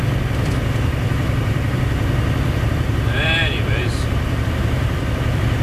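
Steady low drone inside a semi-truck's cab while it cruises along the highway: the diesel engine and road noise. A short bit of voice is heard about halfway through.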